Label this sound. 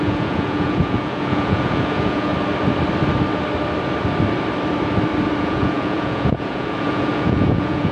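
crane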